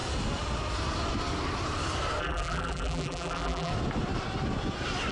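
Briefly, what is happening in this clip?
Wind buffeting the onboard microphone of a stock Sur Ron X electric dirt bike at race speed, with a faint motor and drivetrain whine underneath that wavers in pitch with the throttle.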